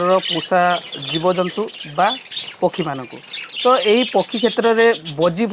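A flock of budgerigars chirping and chattering steadily, mixed with a man talking.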